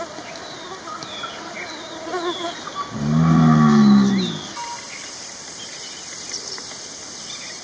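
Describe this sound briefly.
Indian gaur calling with deep, moo-like lows.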